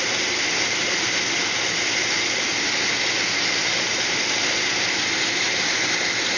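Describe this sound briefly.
Compressor-driven borewell drilling rig running steadily while drilling: a loud continuous noise with a steady high whine over a lower hum.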